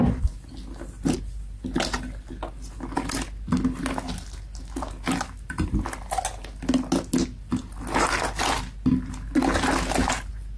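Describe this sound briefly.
Hands squeezing, folding and pulling apart a large mass of glittery slime in a glass dish.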